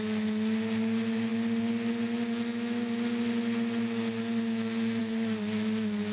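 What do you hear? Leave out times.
Quadcopter's electric motors and propellers whining steadily, heard up close from a camera mounted on the frame. The pitch dips and recovers a few times as the throttle changes.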